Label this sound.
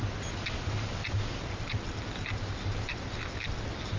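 footsteps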